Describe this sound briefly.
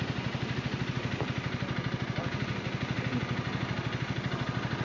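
Honda Rebel 250's single-cylinder engine idling, with a steady, even beat of firing pulses.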